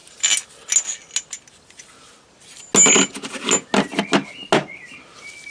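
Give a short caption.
Steel parts of a brake caliper piston wind-back tool kit clinking and knocking as they are handled and set into the plastic carry case. The sound comes in about five short bursts of clatter.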